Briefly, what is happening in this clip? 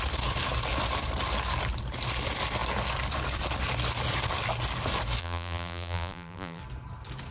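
Disposable plastic glove crinkling and rustling as a gloved hand mixes sliced pork with seasoning in a stainless steel bowl.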